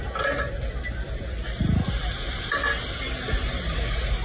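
Metal spatula clicking against a hot teppanyaki griddle three times, about two seconds apart, as vegetables are stirred over a steady sizzle. A dull thump comes near the middle.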